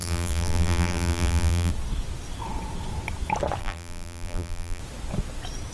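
Close-miked chewing of a bite of kouign-amann pastry, with a low bump about half a second in, then sipping and gulping from a plastic cup around three and a half seconds in.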